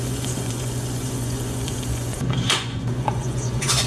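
Butter and ghee with valerian tea bags sizzling and simmering in a small stainless steel pot on the stove, over a steady low hum. One sharp click comes a little before two and a half seconds in.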